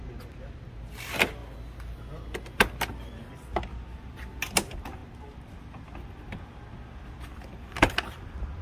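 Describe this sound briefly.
Clicks and knocks from a Mercedes G-Class door's handle, latch and locks, about a dozen spread through.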